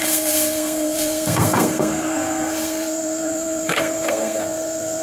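A steady mechanical hum, with a loud rustling knock about one and a half seconds in and a sharp click near four seconds.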